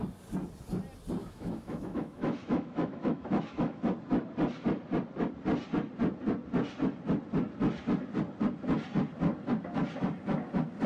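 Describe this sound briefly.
Steam locomotive chuffing from a Hornby BR Standard Class 2MT model hauling a long goods train.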